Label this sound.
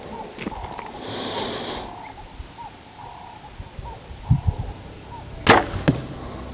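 compound bow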